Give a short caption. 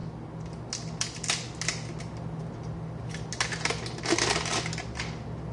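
Hands handling a new fluorescent lamp ballast and its wire leads: scattered light clicks and taps.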